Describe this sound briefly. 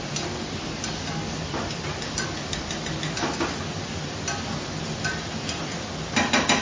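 Diced guanciale in olive oil in a small stainless-steel saucepan, stirred and scraped with a spatula, with scattered small clicks over a steady low hum.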